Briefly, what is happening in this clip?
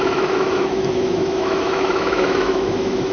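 Vertical inkjet cutter plotter printing.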